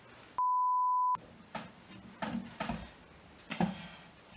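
An edited-in censor-style bleep: one steady high beep lasting under a second, with all other sound cut out while it plays. Afterwards, room noise with a few short knocks and handling sounds.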